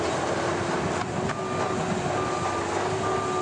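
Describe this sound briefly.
Skagit tower yarder running with a steady mechanical whine that steps up and down in pitch as it works.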